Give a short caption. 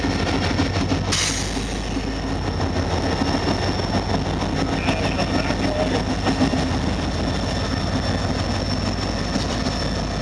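CN diesel freight locomotive pulling a train away, its engine running with a steady low hum while the wheels and cars rumble on the rails.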